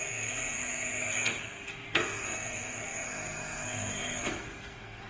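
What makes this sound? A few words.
hydraulic pump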